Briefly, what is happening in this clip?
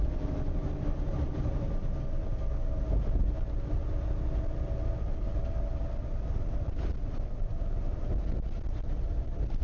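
Semi truck running at highway speed, heard from inside the cab: a steady, loud drone of diesel engine and road noise with a faint whining tone that slowly rises in pitch.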